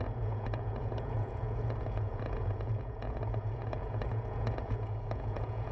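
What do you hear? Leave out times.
A bicycle rolling along a paved path, heard through a handlebar-mounted GoPro Hero 4 in its case: a steady, loud rumble of tyre and road vibration carried up through the handlebar, with many small clicks and rattles from bumps in the surface.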